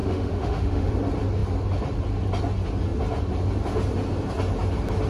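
Bangladesh Railway passenger coach in motion, heard from inside the carriage: a steady, loud low rumble of wheels and running gear, with occasional clacks from the track.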